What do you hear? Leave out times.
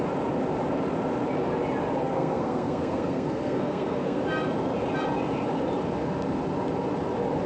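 Cabin running noise of a ČKD Tatra RT8D5M light-rail car in motion: a steady rumble of wheels on rail with the low hum of the traction drive.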